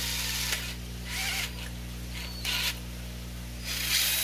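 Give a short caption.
Ryobi cordless drill with a hole saw fitted, spinning freely in four short trigger bursts, the first and last the longest. A steady low hum runs underneath.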